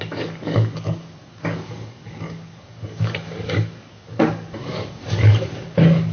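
Scattered light knocks and clicks from handling a switch-mode power supply's circuit board and its multimeter probes, at irregular moments, over a faint low hum.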